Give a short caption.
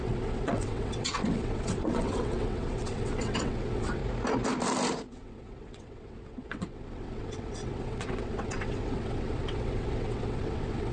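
Scattered metallic clinks and knocks as tools and steel parts are handled on a riding mower's cutting deck.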